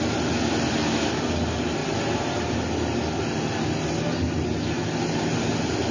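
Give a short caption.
Yanmar crawler rice combine harvester running steadily as it cuts and threshes standing rice: a constant drone from its diesel engine and machinery, with no let-up.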